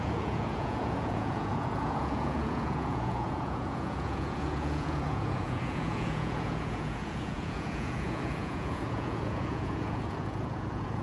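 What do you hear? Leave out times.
Motorcycle engine running while riding slowly along a road, its pitch shifting up and down with the throttle, with road traffic going by.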